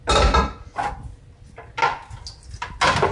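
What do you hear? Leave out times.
Plastic parts of a small water fountain knocking and rattling as they are handled at a stainless-steel sink.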